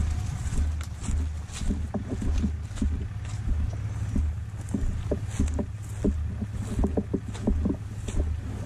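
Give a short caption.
Vehicle running with a steady low rumble as it moves over rough ground.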